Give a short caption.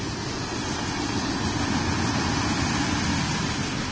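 Union Pacific freight train's tank cars rolling past, a continuous noise of steel wheels on rail that swells and eases.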